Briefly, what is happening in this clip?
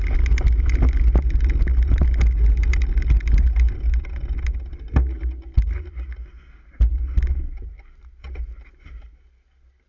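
Cyclocross bike riding over rough dirt and leaf-covered ground, heard from a handlebar-mounted camera: a heavy low rumble of vibration and wind on the microphone with constant rattling and knocking from the bike.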